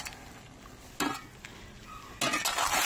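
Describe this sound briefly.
Thick pond ice being struck and levered with a small metal hand tool.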